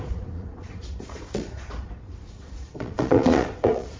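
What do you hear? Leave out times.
Under-sink cupboard door and the small plastic bin hung on it being handled and shut: a series of knocks and clatters.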